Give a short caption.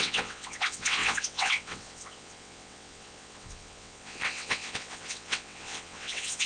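Kitchen knife trimming and slicing raw chicken hearts on a plastic cutting mat: scattered cuts, scrapes and knocks of the blade on the board, with wet sounds from the meat.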